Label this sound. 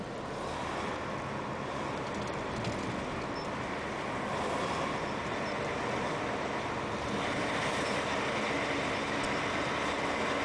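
truck traffic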